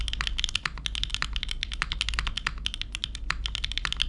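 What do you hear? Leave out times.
Fast, continuous typing on an Optica prototype 60% custom mechanical keyboard: Gateron Smoothie linear switches, lubed, in an aluminium plate on a leaf-spring mount, with GMK keycaps.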